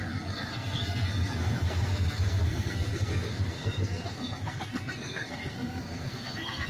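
Double-stack intermodal freight train rolling past: well cars' steel wheels rumbling and clattering over the rail joints, loudest about two and a half seconds in.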